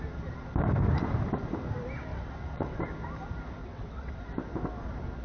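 Fireworks shells bursting over the water: one loud boom about half a second in that dies away over about a second, then a few fainter bangs.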